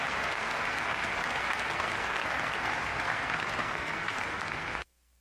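Large audience applauding, a dense patter of many hands, which cuts off abruptly about four and a half seconds in, leaving only a faint hum.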